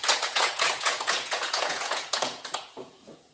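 A small audience clapping: a brisk patter of many hand claps that dies away about two and a half seconds in.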